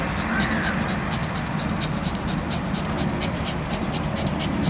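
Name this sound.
outdoor ambience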